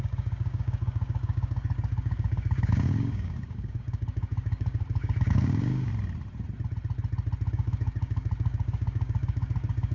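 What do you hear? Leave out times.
Homebuilt air-cooled V-twin motorcycle engine idling with a steady beat.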